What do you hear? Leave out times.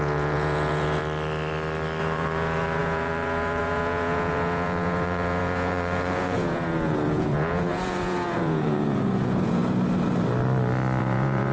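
Honda Cub's single-cylinder four-stroke engine racing at high revs, heard onboard.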